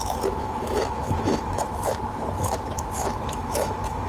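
A person chewing a mouthful of Pringles potato crisps: a run of small, irregular crunches, several a second.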